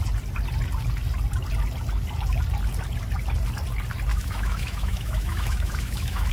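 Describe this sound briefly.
Two-tier garden fountain trickling: water spills and drips from the upper bowl into the basin below in many fine splashing drops, over a steady low rumble.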